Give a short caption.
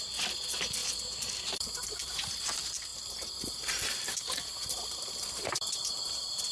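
Chickens clucking in several separate calls over a steady high-pitched background drone, with scattered short clicks and knocks.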